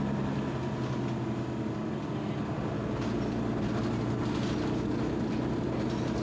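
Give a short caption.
Mercedes-Benz Citaro Facelift city bus standing with its engine idling.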